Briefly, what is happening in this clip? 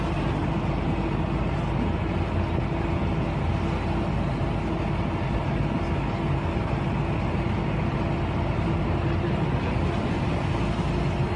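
Steady vehicle noise: a motor's constant hum over a continuous rumble of road and wind noise, unchanging throughout.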